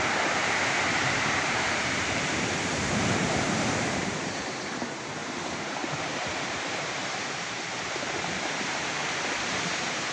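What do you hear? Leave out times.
Steady rush of flowing water that rises and falls slowly in level.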